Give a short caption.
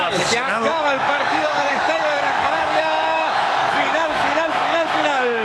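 Large stadium crowd of home supporters shouting and chanting loudly and without a break, many voices overlapping, celebrating a late equalising goal.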